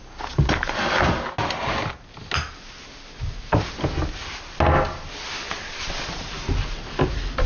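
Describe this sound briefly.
Kitchen containers, bottles and pots being moved about in cabinets: a run of irregular knocks, clicks and rustles.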